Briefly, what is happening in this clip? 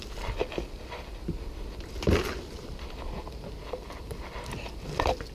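Footsteps and knocks on a painted wooden floating dock, irregular clicks and thumps with a few sharper knocks.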